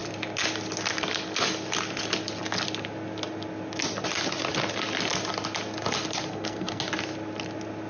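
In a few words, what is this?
plastic packaging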